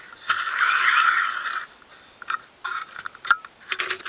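Camera handling noise as the camera is carried and set down on a wooden workbench: a scraping rub lasting about a second, then a string of short clicks and scrapes as it is settled.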